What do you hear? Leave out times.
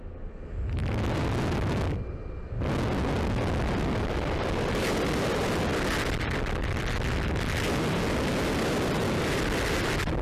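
Rushing freefall wind buffeting a skydiver's helmet-camera microphone.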